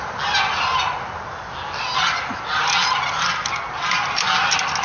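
Domestic geese honking repeatedly. From about three seconds in there is a run of sharp clicks as the metal door latch and pin are handled on the steel tube frame.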